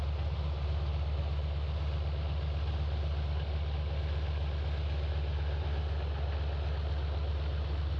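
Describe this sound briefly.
PZL M-18 Dromader's nine-cylinder ASz-62IR radial engine running steadily on the ground, a deep even drone.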